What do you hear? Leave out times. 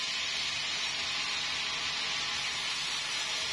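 Band sawmill running and cutting lengths of wadang timber into long strips: a steady, unbroken saw noise over a low machine hum.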